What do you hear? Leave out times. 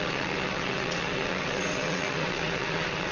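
Steady hum of a running workshop machine.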